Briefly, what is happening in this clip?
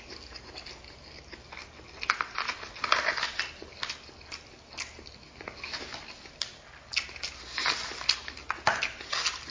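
Person eating chow mein noodles close to the microphone: irregular chewing, lip smacks and wet mouth sounds.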